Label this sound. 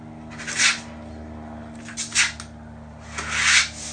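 trowel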